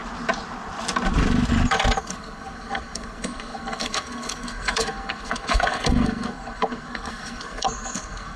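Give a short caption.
Blue tit scrabbling and pecking on a wooden birdhouse feeding station close to the microphone: five irregular bursts of scraping and knocking, each with sharp taps.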